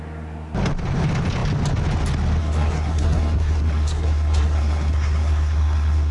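Hot-rodded Ford Model A coupe's engine heard from inside the car: a loud, steady low rumble as it rolls slowly, with scattered sharp ticks. About half a second in this suddenly replaces a fainter, steady engine hum heard from a distance.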